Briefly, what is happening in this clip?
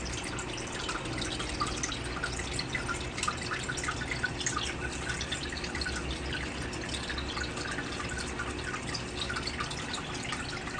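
Water dripping and trickling steadily in a turtle tank: a quiet patter of small drops over a faint steady hum.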